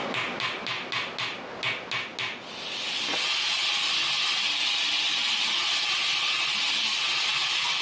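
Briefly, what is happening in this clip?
About a dozen quick, light hammer taps peening a pin over a brass end plate in a vise.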